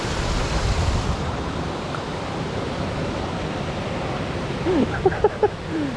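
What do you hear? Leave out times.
Steady rushing noise, with a fluctuating low rumble.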